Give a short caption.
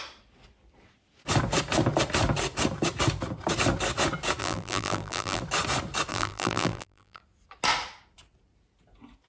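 Courgette drawn rapidly back and forth over a handheld julienne slicer: a long run of quick rasping strokes.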